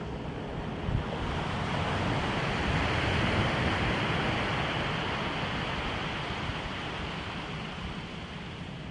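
Sea waves washing onto a beach: a surge of surf swells about one and a half seconds in and slowly fades away.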